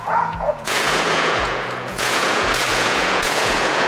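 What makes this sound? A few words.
dog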